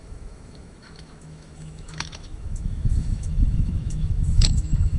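Irregular low rumble of wind on the microphone, growing louder about two seconds in, with a few sharp clicks, the loudest about four and a half seconds in.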